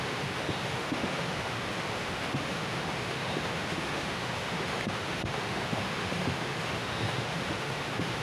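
Steady rain falling, with scattered drops ticking nearby and two sharper ticks about halfway through.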